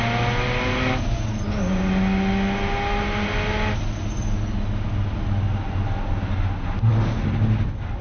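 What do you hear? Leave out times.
Turbocharged 13B rotary engine of a Mazda RX8 race car at full throttle.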